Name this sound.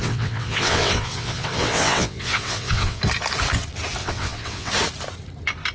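bubble wrap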